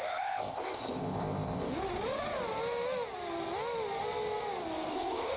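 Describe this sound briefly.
FPV quadcopter's brushless motors and propellers whining from its onboard camera, the pitch sweeping up and down with the throttle, with about four short drops where the throttle is chopped.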